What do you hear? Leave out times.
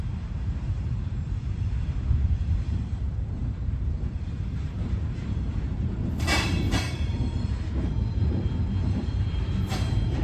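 Freight train led by diesel locomotives rumbling nearer, growing steadily louder.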